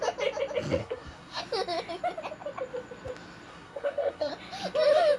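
A young child laughing in repeated short bursts, with a quieter lull in the middle.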